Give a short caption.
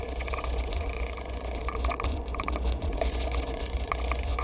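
Bicycle riding along with the tyres running over pavement, wind rumbling on the camera's microphone, and scattered small clicks and rattles.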